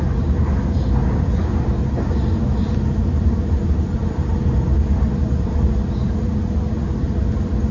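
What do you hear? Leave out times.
Interior running noise of a Sydney Trains Waratah (A set) double-deck electric train travelling at speed.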